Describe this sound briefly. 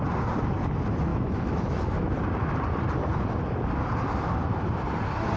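Car driving on a road.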